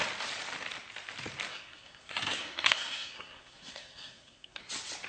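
Plastic poly mailer crinkling and newspaper wrapping rustling as a package is unwrapped by hand, in several irregular bursts with sharp crackles, loudest about three seconds in.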